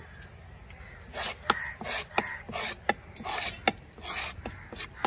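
A large fish-cutting knife scraped in repeated strokes across the top of a wooden chopping block, clearing off fish scraps. The strokes start about a second in and come about two a second, each with a sharp knock of the blade on the wood.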